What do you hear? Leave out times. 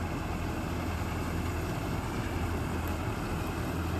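Farmtrac 6055 tractor's four-cylinder diesel engine running steadily, driving a tractor-mounted mini combine harvester at work.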